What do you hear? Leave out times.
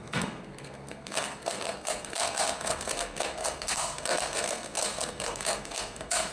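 F-II speedcube being turned fast by hand: long runs of rapid plastic clicking and clacking from the cube's layers, with a few sharp thumps from hands coming down on the table and the timer.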